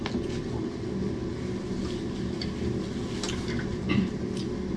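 Steady low background hum with faint, scattered small clicks and rustles of people eating with their hands from a plastic-covered table, one slightly louder about four seconds in.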